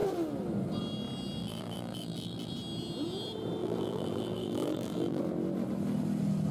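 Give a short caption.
A procession of many motorcycles riding slowly past, their engines running together in a steady din.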